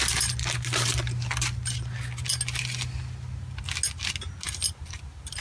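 Small metal drum-brake hardware parts (springs, clips, washers) clinking and jangling as they are sorted and pushed around by hand, a scatter of sharp little clinks with one louder clink about three and a half seconds in.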